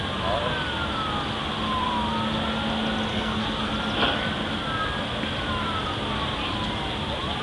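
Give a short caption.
Two emergency sirens wailing, their slow rising and falling tones overlapping and crossing each other.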